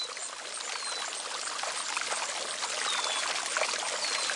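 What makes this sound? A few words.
fountain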